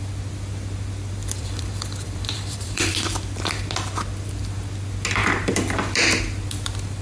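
A red lip-shaped plastic makeup case being pried open by hand: small plastic clicks and crackles, then a sharp snap about two-thirds through as the halves come apart.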